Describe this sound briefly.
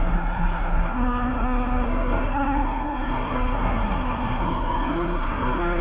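Racing motorcycle engine running hard on track, heard from an onboard mic with wind noise.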